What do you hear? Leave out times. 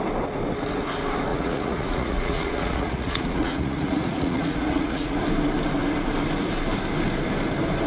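Plastic wheels of Hot Wheels XL pedal go-karts rolling fast down asphalt: a steady rolling rumble with a hum that wavers in pitch.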